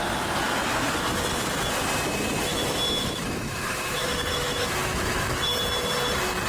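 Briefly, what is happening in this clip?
A convoy of trucks, Scania tractor units among them, driving past with their diesel engines running.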